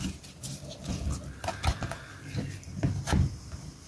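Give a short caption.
Handling sounds from a paperback book and a deck of cards being moved and set down on a towel-covered table: several short sharp taps.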